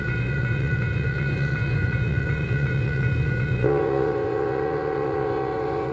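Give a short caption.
Diesel locomotive horn sounding the grade-crossing signal, long, long, short, long, over the steady drone of the running train and a high whine.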